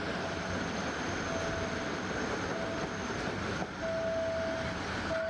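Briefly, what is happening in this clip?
Passenger train running along the line with a steady rumble.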